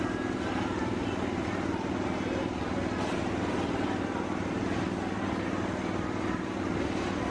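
A small engine running steadily with a low, even drone.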